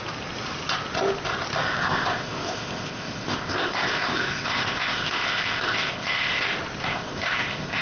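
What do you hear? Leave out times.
Small metal construction-set parts (perforated strips, long screws and nuts) clinking and clicking as they are handled and fitted together.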